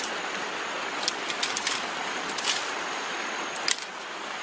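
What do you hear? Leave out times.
Steady rush of a small stream running over rocks.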